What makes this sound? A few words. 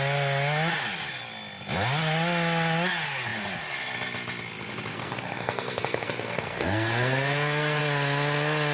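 chainsaw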